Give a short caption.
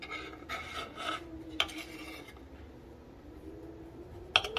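Kitchen knife sawing through bread crusts and a fruit sandwich on a cutting board: scratchy cutting strokes in irregular bursts, with short knife-on-board scrapes and taps.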